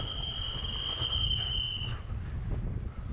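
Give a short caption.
Mountain bike descending fast: wind buffeting the camera microphone over the rattle of tyres, chain and frame on concrete and dirt, with scattered knocks.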